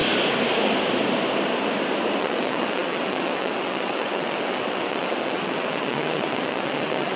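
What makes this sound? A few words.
ambient noise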